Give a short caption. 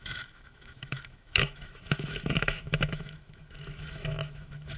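Strong, gusty wind buffeting the camera's microphone: an uneven rumbling rush that swells and falls, with scattered knocks and rustles.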